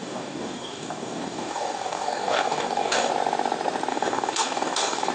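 Small motorcycle engine running as it rides over a wooden plank bridge, coming in about one and a half seconds in and growing louder, with sharp knocks from the loose planks under the wheels several times.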